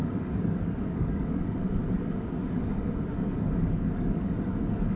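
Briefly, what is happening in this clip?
Automatic car wash machinery heard from inside a car's cabin: a steady low running noise that grows louder as the car moves into the tunnel.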